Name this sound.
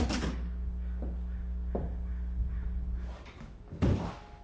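gunshots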